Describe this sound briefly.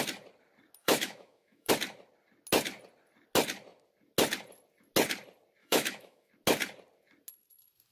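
Grand Power X-Calibur 9 mm pistol being fired.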